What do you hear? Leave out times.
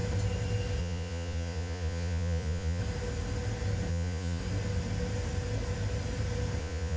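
PKP Cargo ET22 electric locomotive running with a freight train, heard from on board: a steady heavy rumble of the wheels on the rails with a constant hum.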